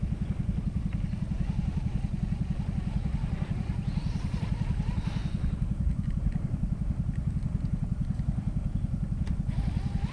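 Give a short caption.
Small engine running steadily at a constant speed, with a fast, even low chugging.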